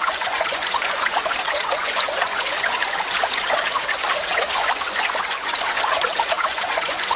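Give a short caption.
Shallow stream water trickling steadily over pebbles.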